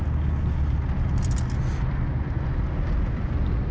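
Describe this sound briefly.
Steady low rumble of a car driving along at road speed, engine and road noise heard from inside the cabin.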